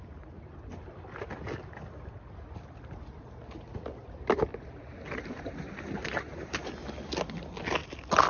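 Low steady wind rumble, with scattered rustles, clicks and knocks of fishing tackle being handled at a seat box. The knocks come more often in the second half, and a cluster of sharp, louder knocks comes near the end.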